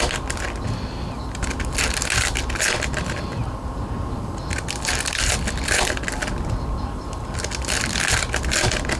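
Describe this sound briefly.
Foil trading-card packs being torn open one after another.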